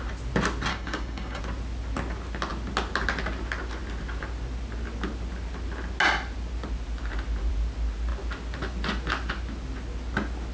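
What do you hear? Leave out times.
Small plastic parts and bolts being handled during assembly: scattered clicks, taps and rustles.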